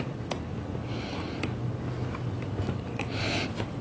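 A small drill bit scraping faintly into a cracked aluminium GY6 scooter crankcase in two short bursts, with scattered faint clicks. The drill is making a shallow indent at the end of the crack to stop it spreading.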